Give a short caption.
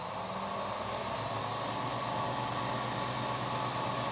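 Milling machine spindle running at high speed, a steady mechanical whine, as a small 3.2 mm drill bores the tapping hole for an M4 thread through a metal block.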